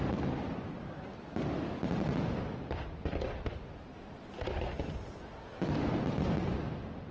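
Aerial firework shells bursting in a series of sharp bangs, some single and some in quick clusters of three or four, each bang trailing off in a fading echo.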